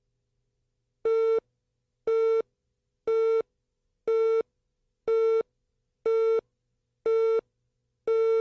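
Videotape countdown leader: a steady pitched beep sounds once a second, eight times, each about a third of a second long, with one very short, higher pip just after the last.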